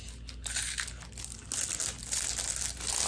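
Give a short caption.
Plastic snack wrapper crinkling irregularly around a chocolate-coated wafer bar as it is handled, with crunching as the wafer is bitten and chewed.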